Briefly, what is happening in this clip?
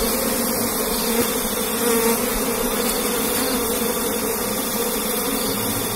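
A colony of bees buzzing steadily as a bare hand works among them at their wooden hive box: a low, even hum of many wings.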